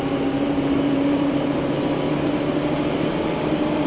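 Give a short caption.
Seibu Ikebukuro Line electric commuter train heard from inside, accelerating away from a station.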